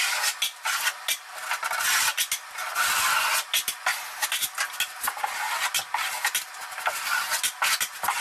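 Flat steel trowel scraping repeatedly over Kerdi-Band and wet thin-set mortar on a shower wall, pressing the band in, with many quick scrapes and sharp clicks of the blade. The sound cuts off abruptly near the end.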